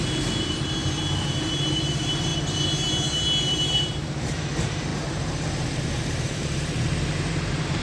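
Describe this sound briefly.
Steady low rumble of a vehicle engine running.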